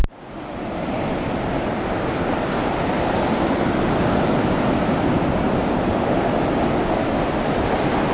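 Steady wash of ocean surf that fades in and tapers off near the end. Just before it, a brief loud rumble of wind buffeting the microphone cuts off abruptly a fraction of half a second in.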